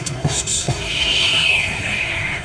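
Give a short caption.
Hungry grey tabby cat meowing loudly for food: a few short meows.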